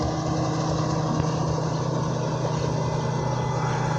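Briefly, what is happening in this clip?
Motorboat engine running steadily as the boat passes by on the river.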